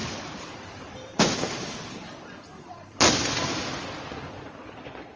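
Aerial firework shells bursting overhead: two sharp bangs about two seconds apart, each trailing off in a long fading echo. The echo of a burst just before is still dying away at the start.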